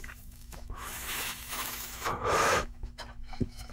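A man drawing on a joint of cannabis: a long, faint, breathy inhale, then a short, louder breath out about two and a half seconds in.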